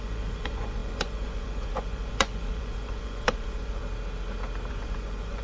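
Clear acrylic crossbars being handled and set down, giving a few sharp, irregularly spaced clicks and taps of plastic on the tabletop and against each other, over a steady low background hum.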